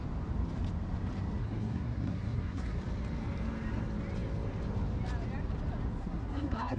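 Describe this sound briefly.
Steady street rumble of road traffic going by.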